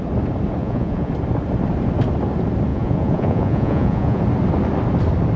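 A vehicle driving on a dirt and gravel forest road: a steady low rumble of tyres, suspension and engine, with a few faint ticks.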